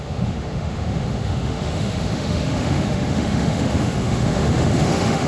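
Ocean waves breaking and washing over black lava boulders on a rocky shore. The surf builds over several seconds to a loud crash with hissing spray near the end.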